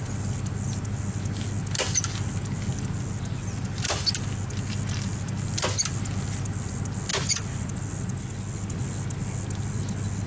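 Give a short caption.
Staple gun firing staples through chicken wire into a shingled roof.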